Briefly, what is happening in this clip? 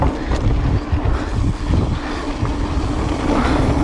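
Wind rushing over a moving camera's microphone, over a continuous rumble and rattle of riding over rough trail ground.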